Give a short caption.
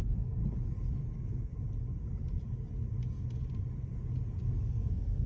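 Car driving slowly along a lane, heard from inside the cabin: a steady low rumble of engine and tyres on the road.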